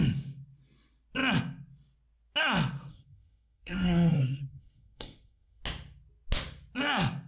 Sound effects > Human sounds and actions
Fighting Sounds
Me, pretending fight sounds.
agression, angry, fighting